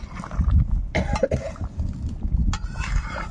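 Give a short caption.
Metal spatula clinking and scraping in a metal pan of simmering egg curry as boiled eggs are tipped in from a steel bowl and stirred.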